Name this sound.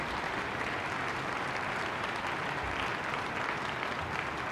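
audience applause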